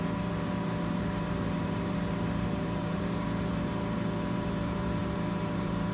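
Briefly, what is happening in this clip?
Plastic injection moulding machine running: a loud, steady machine drone made of several held tones.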